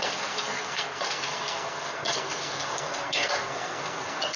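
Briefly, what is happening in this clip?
Food sizzling in a wok over a gas burner while a metal wok ladle stirs, scrapes and clanks against the wok in irregular sharp knocks.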